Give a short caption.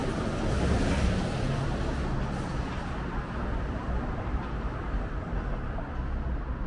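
City street traffic: motor vehicles running and passing.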